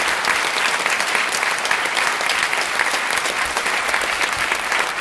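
Audience applauding, many hands clapping densely at a steady level.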